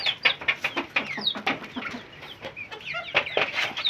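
A flock of hens and chicks calling: many short clucks and peeps overlapping, some falling in pitch.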